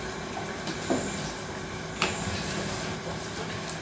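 Steady hiss of room noise with a faint low hum, broken by two short knocks about one and two seconds in and a fainter click near the end.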